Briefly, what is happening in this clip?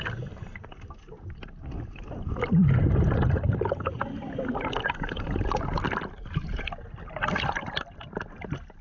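Scuba regulator underwater.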